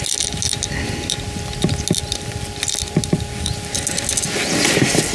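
Scattered small clicks, knocks and rustles of handling a freshly caught pike with a hard plastic jerkbait hooked in its mouth.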